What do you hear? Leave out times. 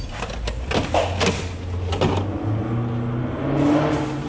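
Steel drawers of a Dayton tool chest being pulled open and slid shut, with loose tools clattering and clanking inside.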